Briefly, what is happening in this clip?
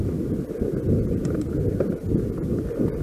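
Wind buffeting the camera microphone along with the rumble of a cross-country mountain bike riding fast over a bumpy dirt singletrack, with irregular low thumps as the bike hits bumps.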